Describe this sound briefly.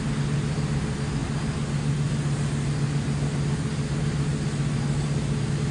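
An engine idling steadily at a constant low pitch.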